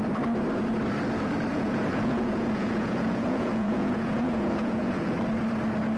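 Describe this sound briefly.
Motorcycle engines running.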